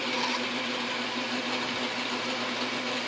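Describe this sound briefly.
South Bend 9-inch lathe running at a steady speed, its motor and spindle giving a constant hum, while the drill bit in the headstock chuck turns and is fed into an aluminum pulley.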